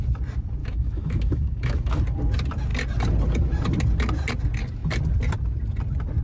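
Vehicle crawling over a rough, rocky dirt track, heard from inside the cab: a low engine and tyre rumble with frequent knocks and rattles as the body and suspension jolt over the rocks.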